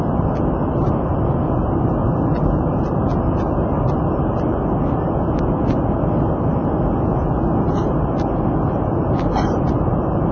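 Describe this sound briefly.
Steady, loud airliner cabin noise: an even rumble of engine and air noise, heaviest in the low end, that does not change.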